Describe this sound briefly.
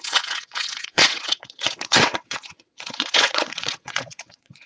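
A pack of 2012 Momentum football cards being torn open by hand: the wrapper crinkles and tears.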